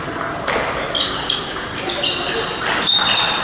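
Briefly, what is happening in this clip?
Table tennis ball clicking off bats, the table and the floor: a run of light, irregular pings, each with a short high ring.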